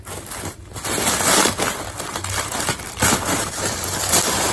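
Paper wrapping crinkling and rustling as hands unwrap a package, in uneven bursts, the loudest about one and a half seconds in, with a sharp click near the three-second mark.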